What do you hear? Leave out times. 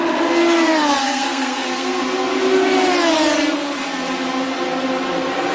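Ligier JS11/15 Formula 1 car's Cosworth DFV 3.0 V8 rolling at pit-lane speed and passing close by. Its revs rise and fall in about four throttle blips.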